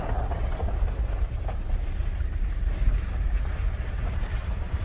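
Car driving slowly on a dirt road, heard from inside: a steady low rumble of tyres and engine, with wind buffeting the microphone.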